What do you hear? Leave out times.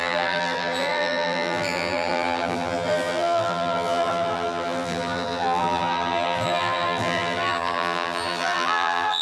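Live basketball game sounds: a basketball bouncing on a hardwood gym floor amid indistinct voices of players and onlookers, all echoing in a large hall.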